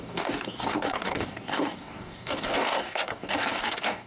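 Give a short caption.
Irregular clicks, taps and rustles of a hand working an Allen wrench in a scooter's crankcase drain plug to loosen it. Short chirps, like a small bird's, come now and then in the background.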